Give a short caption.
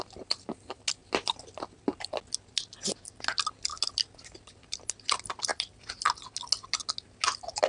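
Crunching and chewing of clay pot pieces coated in creamy paste.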